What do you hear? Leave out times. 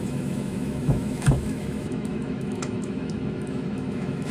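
A steady low appliance hum, with a few soft knocks as fried gimbap slices are set down on a wooden board with chopsticks.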